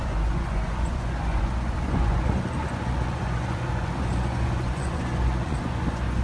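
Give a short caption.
Belarus MTZ 820 tractor's four-cylinder diesel engine running steadily under load, pulling a disc plough.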